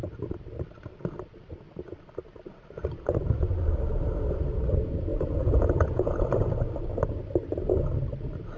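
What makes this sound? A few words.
scuba bubbles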